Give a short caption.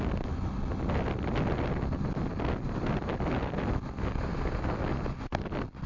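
Loud wind noise buffeting the rider's microphone on a Honda CB125R motorcycle at road speed, swelling and dipping throughout, with the bike's small single-cylinder engine running underneath.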